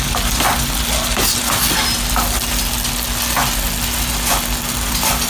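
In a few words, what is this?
stirring pan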